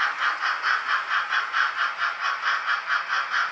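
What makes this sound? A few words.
model locomotive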